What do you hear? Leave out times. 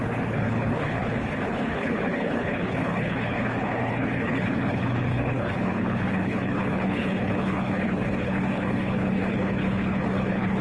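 Heavy mobile crane's diesel engine running steadily through a lift, its note stepping up and down a few times, with a few faint metallic clicks.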